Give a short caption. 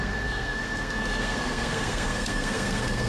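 Steady electrical hum with a constant high-pitched whine over it, and a few faint clicks.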